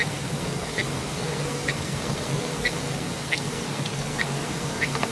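A small bird calling: a short rising chirp repeated about once a second, over a faint steady hum.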